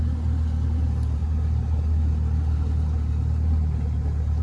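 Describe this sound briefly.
Boat's outboard motor running steadily at low speed while the boat moves slowly, a constant low rumble with wind and water noise over it.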